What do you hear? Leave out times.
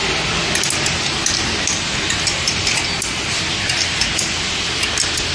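10 mm metal wrench working the bolt of an engine knock sensor, giving irregular sharp metallic clicks and clinks as the bolt is loosened, over a steady low hum.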